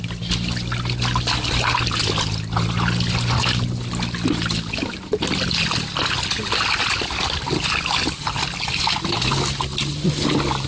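Bare feet squelching and sucking through soft wet mud, with small splashes and trickles of muddy water, irregular and continuous.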